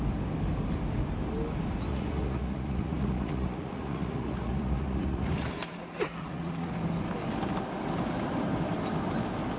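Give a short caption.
Airbus A320 cabin noise on landing.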